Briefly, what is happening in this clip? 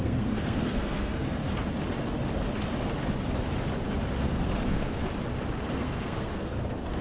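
Heavy, steady rain beating on window glass, heard from inside a room.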